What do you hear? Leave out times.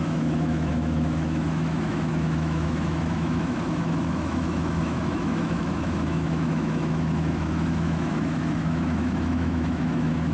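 Kubota combine harvester's diesel engine running steadily at working speed.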